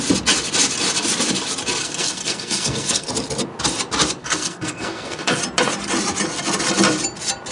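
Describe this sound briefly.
Stiff-bristled hand brush scrubbing and sweeping the sheet-metal panels and floor inside a furnace cabinet: an irregular rasping scratch with frequent short knocks.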